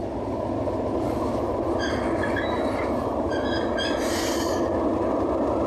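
Class 37 diesel-electric locomotive's English Electric V12 engine running as the loco approaches slowly, its rumble growing steadily louder. Intermittent high-pitched squeals come in from about one and a half seconds in, with a short hiss a little over halfway through.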